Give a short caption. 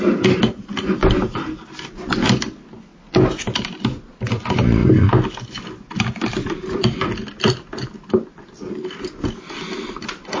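Phillips screwdriver backing out the screw that holds an airsoft gun's pistol grip to its gearbox: irregular small clicks and scrapes of the bit working the screw in the plastic grip.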